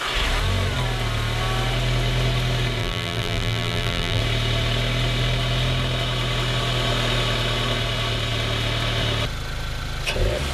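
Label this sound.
car engine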